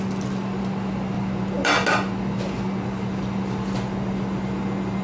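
Two quick metallic clinks close together about two seconds in, kitchenware knocking against a steel cooking pot, over a steady low hum.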